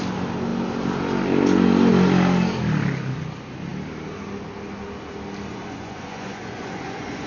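A motor vehicle engine passing by, growing louder to a peak about two seconds in and then fading away.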